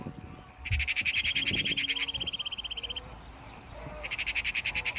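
A high, rapid pulsing trill of about ten pulses a second, twice: from about half a second in for two seconds, and again from about four seconds in. Faint steady low tones sound beneath it.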